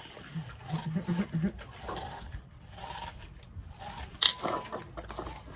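Labradors crunching and chewing watermelon slices, the rind scraping on the tile paving. A few short, low hum-like sounds come about half a second in, and there is a sharp knock just past the middle.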